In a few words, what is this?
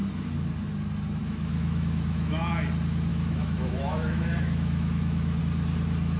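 truck engine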